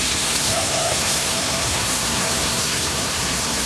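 Beef patties sizzling steadily in their own rendered fat on a cast iron griddle over a medium flame, with no oil added.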